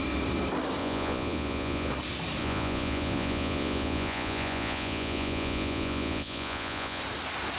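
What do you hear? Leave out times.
Pneumatic automatic case erector and carton conveyor line running: a steady machine din with hissing air and occasional knocks as cartons are formed and pushed along the rollers.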